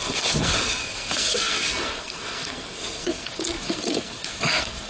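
Scattered knocks, scrapes and rustles of a person reaching into a narrow crevice between rocks, the handheld camera brushing against the stone. A series of short, sharp clicks comes in the second half.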